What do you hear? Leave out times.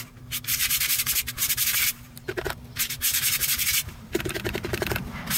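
Paintbrush scrubbing a gouache wash back and forth across a watercolor postcard.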